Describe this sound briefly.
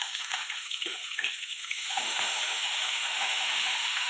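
Small boriola fish deep-frying in hot oil in a karahi: a steady, crackling sizzle.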